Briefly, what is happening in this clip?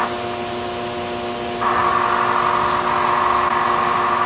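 Emergency ventilator cycling: its motor-driven arm squeezes and releases a resuscitator bag.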